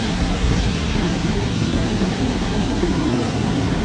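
Steady rush of ocean surf with a low rumble of wind on the microphone.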